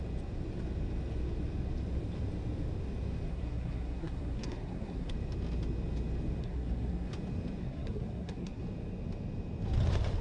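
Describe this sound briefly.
Cabin noise of an Embraer 190's two turbofan engines and airflow on final approach, a steady low rumble.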